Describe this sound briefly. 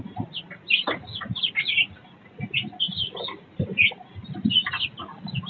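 A group of young chicks peeping continuously, many short high calls overlapping, with scattered knocks and rustling from birds moving and pecking in wood-shaving bedding.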